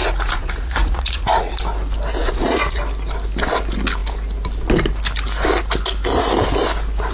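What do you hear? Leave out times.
A person eating braised sheep's head meat close to a clip-on microphone: wet biting and chewing with crunching, in irregular bursts with a few sharp clicks.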